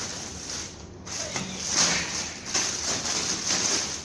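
Irregular rustling with light knocks, the sound of crib parts and their packaging being handled; it swells about one and a half seconds in.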